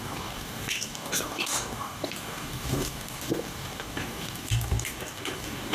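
Close-miked eating by hand: wet, sticky squelches and clicks of fingers working fufu through thick okra pepper soup, with mouth and chewing sounds. The clicks are short and scattered, several a second.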